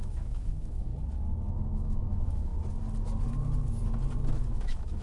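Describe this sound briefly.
GMC Hummer EV electric pickup driving over rough ice and snow, heard from inside the cab. A loud, steady low rumble runs throughout, with a hum that rises and falls in pitch several times.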